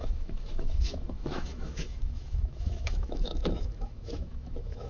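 Irregular small clicks, knocks and scrapes as a bungee tie-off line is wrapped around a rusted metal post and clipped to a jon boat, over a steady low rumble.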